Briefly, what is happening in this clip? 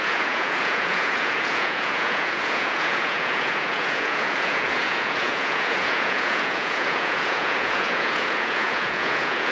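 Concert-hall audience applauding steadily.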